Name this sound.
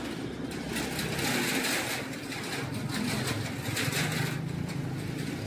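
engine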